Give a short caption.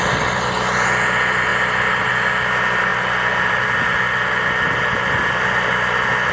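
The gas turbine engine of an Abrams-chassis heavy assault scissor bridge launcher running steadily: a low hum with a thin, high, steady whine over it, while the launcher raises and unfolds the scissor bridge.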